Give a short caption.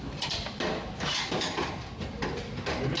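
Irregular clicks, ticks and small rattles of metal and plastic parts as a heat-stuck heating-element terminal is worked loose by hand inside an electric heater's housing.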